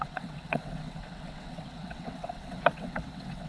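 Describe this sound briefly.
Underwater ambience picked up by a submerged camera.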